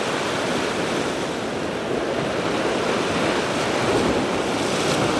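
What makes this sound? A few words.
ocean surf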